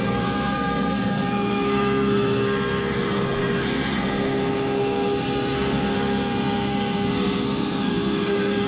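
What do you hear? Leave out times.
Woodmaster 725 planer with a helical cutterhead running with a steady hum.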